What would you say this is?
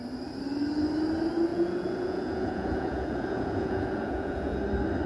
Sound effects > Vehicles
tram sunny 05
motor, sunny, tram